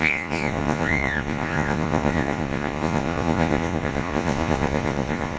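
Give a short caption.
Auckland AM-class electric multiple unit passing close by.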